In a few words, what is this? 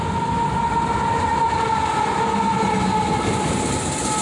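freight train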